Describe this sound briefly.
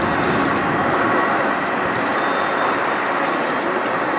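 Jet engine noise from a Boeing 747-400 rolling out along the runway after touchdown.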